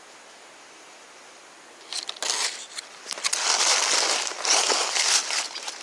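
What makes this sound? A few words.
footsteps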